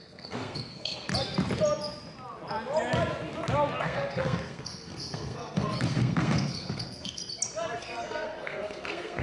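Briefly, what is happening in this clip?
A basketball bouncing on a wooden court amid players' and spectators' shouts and calls, all echoing in a large sports hall.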